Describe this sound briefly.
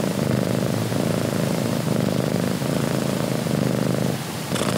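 Cat purring steadily and softly, a continuous low pulsing rumble.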